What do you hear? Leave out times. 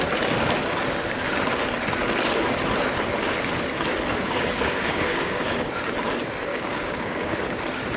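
Mountain bike rolling along a dry dirt trail, with tyre noise and wind rushing over the action camera's microphone and an occasional sharp click.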